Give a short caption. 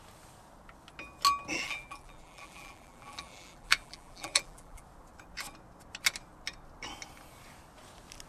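Scattered metal clicks and clinks as a disc brake caliper on its steel mounting bracket is handled and offered up to a rear brake rotor.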